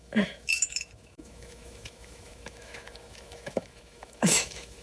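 Small kittens padding and scrabbling about on crinkly puppy training pads, with soft rustles and faint ticks. One louder rustle comes about four and a half seconds in.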